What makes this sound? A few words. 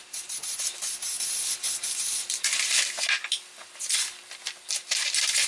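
paper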